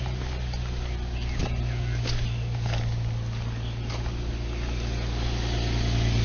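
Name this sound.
car engine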